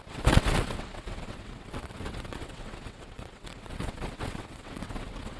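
Crackling, popping noise on the recording, with a loud burst about half a second in, then a steady crackle of small ticks.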